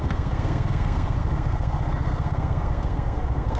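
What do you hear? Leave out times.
Motorcycle engine running steadily at low speed as the bike rolls slowly along, its firing pulses giving an even low rumble.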